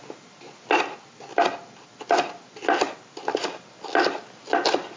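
Chef's knife slicing red bell pepper into thin matchstick strips on a wooden cutting board, with down-and-forward strokes. About eight crisp cuts come at an even pace, roughly three every two seconds.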